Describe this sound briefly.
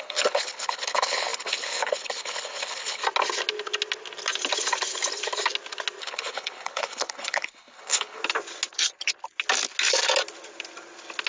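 Intermittent rustling and crinkling from something being handled, in short irregular bursts with quieter rustle between them.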